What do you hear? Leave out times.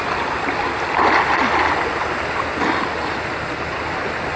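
Steady wash and slosh of muddy river water around people swimming.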